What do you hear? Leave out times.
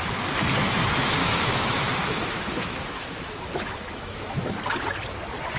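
Sea water rushing and splashing along the side of a small fishing boat.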